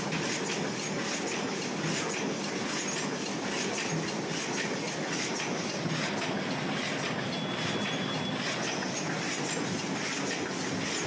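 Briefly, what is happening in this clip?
Jain Industries H20 high-speed automatic paper cup making machine running, a loud, steady, fast mechanical clatter of many rapid clicks as its forming stations and rotating turret work.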